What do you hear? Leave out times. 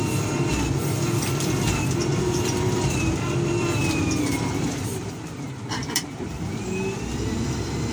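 SDLG wheel loader's diesel engine running under load, heard from the operator's cab, its pitch rising and falling as the bucket is worked.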